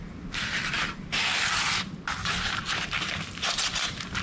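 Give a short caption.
Plastic packing sleeve rustling and crinkling as a metal print is slid out of it, in several stretches, with a few light clicks.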